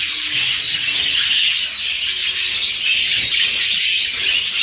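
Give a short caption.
Dense, continuous chirping and chattering of many small caged parrots together, a steady aviary chorus with no pauses.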